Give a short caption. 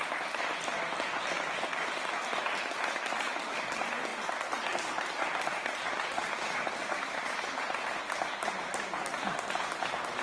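Audience applauding, a dense and steady clapping that runs without a break.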